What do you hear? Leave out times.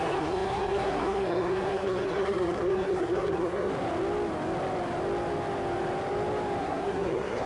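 Offshore racing catamaran's engines running at full race speed, a steady high drone whose pitch wavers slightly up and down as the boat skips across the water.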